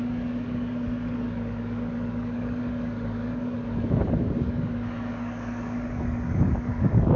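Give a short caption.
Wind buffeting the microphone in gusts over the steady hum of an earth-moving machine's engine running.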